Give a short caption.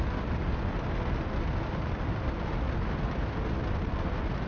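Rocket launch sound of engines at liftoff.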